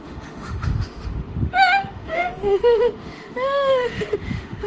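Elderly woman laughing, with several high, drawn-out rising-and-falling cries of laughter from about two seconds in.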